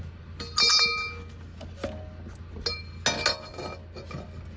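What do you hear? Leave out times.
Metal hand tools clinking and clicking against the rear axle bolts, with wrench extensions knocking about.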